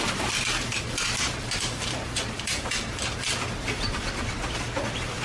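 A rag scrubbing a chrome grille surround: a run of short, irregular rubbing and scuffing strokes over a faint low steady hum.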